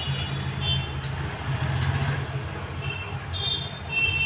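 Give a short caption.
A steady low hum of background noise, with a few faint, short high-pitched tones scattered through it.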